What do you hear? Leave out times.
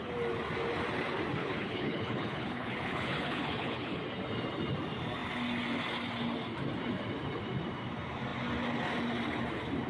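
An NIR Class 4000 diesel multiple unit passes close by at low speed: loud, steady running of its underfloor engines, with wheels on rail and a little clickety-clack.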